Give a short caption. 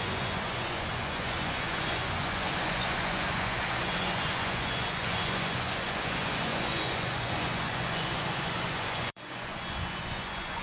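Road traffic pushing through flood water: motorcycle and car engines running over a steady wash of noise.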